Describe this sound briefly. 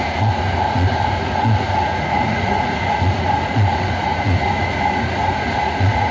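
Spinning potter's wheel.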